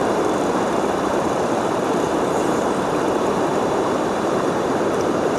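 Steady rush of a river pouring over rocks and a dam's waterfall, an even noise with no breaks.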